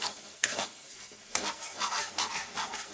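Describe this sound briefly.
Spatula scraping the kadhai as it stirs coarsely ground green peas and spice paste frying in hot mustard oil, with a light sizzle.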